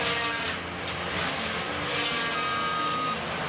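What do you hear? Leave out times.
Diesel engine of a CAT compact track loader with a disc mulcher running under load.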